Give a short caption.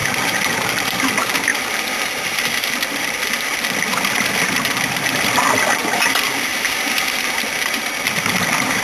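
Underwater sound on a scuba dive.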